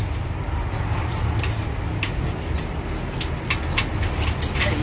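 Aluminium step ladder clicking and knocking under a man's feet and hands as he climbs it, a scatter of short, sharp clicks over a steady low rumble.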